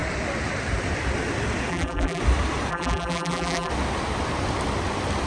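A stream running with a steady, even rush of water, and one brief low thump about halfway through.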